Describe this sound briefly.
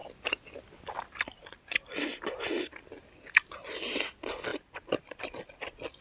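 Close-miked chewing of a mouthful of smoked pork and rice, with crunches and many small wet mouth clicks, and a few louder bursts of eating noise spread through.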